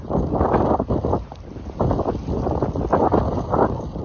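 Wind blowing across a phone microphone outdoors: loud, gusty buffeting noise that rises and falls without letting up.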